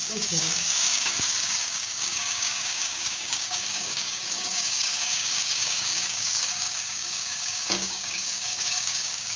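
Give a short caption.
Flour-coated chicken pieces shallow-frying in hot oil in a frying pan, sizzling steadily, with a couple of knocks.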